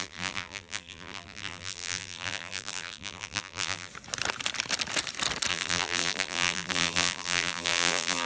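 Clear plastic bag of dry pancake mix crinkling and crackling as it is tipped and shaken to pour the powder into a bowl. The crackling grows denser and louder about halfway through.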